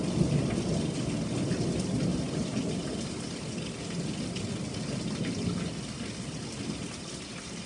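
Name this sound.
thunder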